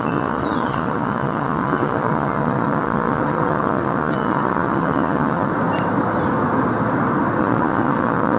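Steady outdoor background hum and hiss, with faint high chirps and a few falling whistles from small birds now and then.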